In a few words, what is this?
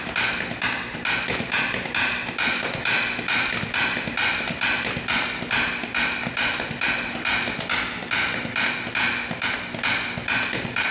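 vacuum pump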